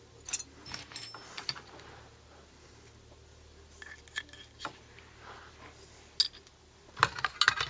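Small metal parts of a 1911-pattern pistol clicking and clinking as they are handled and fitted by hand, with scattered light clicks and a louder run of clinks near the end.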